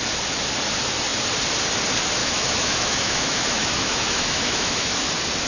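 Waterfall pouring over rock, a steady rush of white water with the stream running fairly high.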